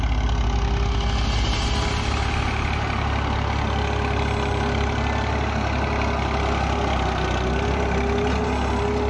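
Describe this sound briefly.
Farm tractor's diesel engine running steadily under load as it pulls a tine cultivator through dry soil.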